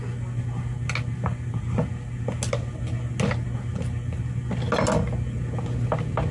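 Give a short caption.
Parts of a disassembled electric drill being handled on a wooden workbench: scattered clicks and knocks of the plastic housing and motor.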